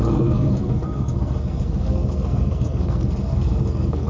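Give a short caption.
A vehicle engine running steadily.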